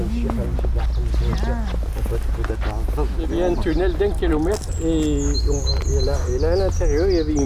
Tipaza, Algeria, Roman ruins.
Les ruines romaines de Tipasa.
Algeria, 20 March 2011, 14:50